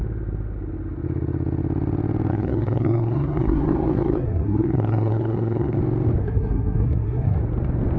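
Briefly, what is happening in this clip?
Honda NC700's parallel-twin engine running at low to middling revs on a rough gravel track, with stones clattering under the tyres.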